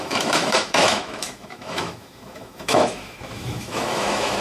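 Clear plastic blister packaging crackling and clicking as it is pried apart and a figure is pulled out of it, with a sharp click about a second in and another about three seconds in.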